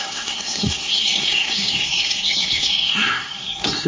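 Small birds chirping in short, repeated trills, with a single sharp click near the end.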